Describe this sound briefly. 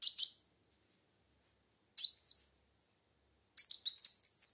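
A female kolibri wulung sunbird calling: sharp, high-pitched chirps with quick rising-and-falling sweeps.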